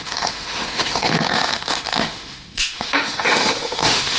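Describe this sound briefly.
Plastic courier mailer and packing tape crinkling and tearing in loud, irregular bursts as a parcel is opened by hand.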